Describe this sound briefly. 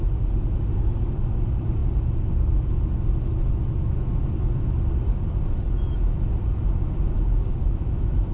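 Steady road and engine rumble of a car driving at a constant speed, heard from inside the cabin.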